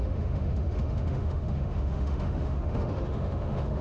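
Wind buffeting the microphone while riding in the open bed of a moving Nissan Navara pickup, mixed with the truck's engine and tyre noise: a loud, steady low rumble.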